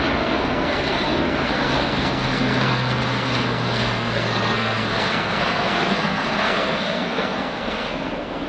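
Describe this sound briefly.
Airbus A400M's four turboprop engines passing by in a loud, steady roar with a low propeller hum.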